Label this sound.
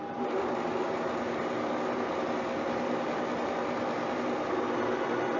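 milling machine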